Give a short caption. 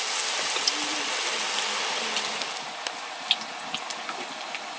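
Sel roti deep-frying in hot oil.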